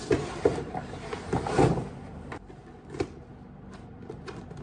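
Cardboard shoe boxes being handled and shifted in a stack, with knocks and rustling that are busiest in the first two seconds, one more knock after about three seconds, and light taps near the end.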